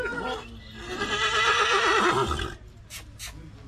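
A draft stallion neighing: one loud call of almost two seconds, starting about a second in and cutting off abruptly.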